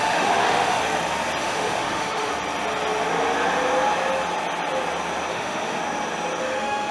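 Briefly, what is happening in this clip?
Cummins NTA-855 six-cylinder turbo diesel of a 1996 Case IH 9370 Steiger 4WD tractor running, its engine speed rising a couple of times. A few sharp clicks stand out over it.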